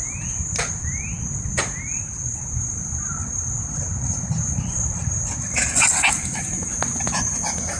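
Small dog barking, loudest in a short cluster about six seconds in, over a steady high-pitched insect drone. A few short rising chirps sound in the first two seconds.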